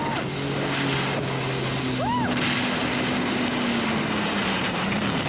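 110-horsepower jet ski running at speed, its engine hum under a loud rush of spray and wind. A short rising-then-falling cry about two seconds in.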